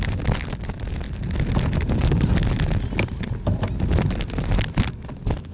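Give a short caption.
Wind buffeting the microphone of a moving bicycle ride.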